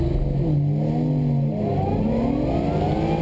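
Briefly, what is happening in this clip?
Ford SVT Cobra Mustang V8 heard from inside the car, revving and accelerating hard. The engine note climbs in pitch again and again, dropping back between climbs as at gear changes.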